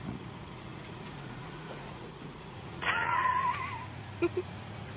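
Car engine idling with a steady low hum. About three seconds in, a sudden loud rush of noise carries a wavering squeal for about a second, and two short knocks follow near the end.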